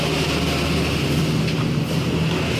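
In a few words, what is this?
mechanical rumble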